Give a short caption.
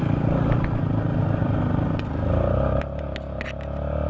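Yamaha sport ATV engine running under throttle while riding over sand. Its note rises and falls, with a few brief dips where the throttle is let off.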